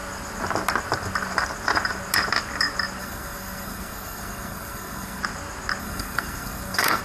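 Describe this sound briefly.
Fingers handling the heatsink and fan assembly inside an opened laptop.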